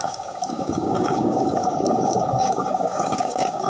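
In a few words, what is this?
scuba bubbles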